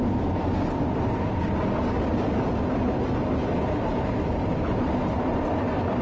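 Tosaden streetcar running along its tracks, heard from inside the car: a steady running noise of motor and wheels on rail.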